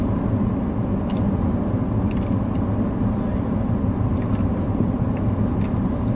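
Steady engine and road noise inside the cabin of a car driving along, with a few faint ticks.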